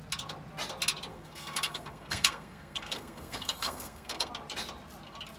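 Irregular metal clicks and clanks of steel formwork panels and reinforcement bars being worked by hand, with one louder knock about two and a half seconds in, over a steady low hum.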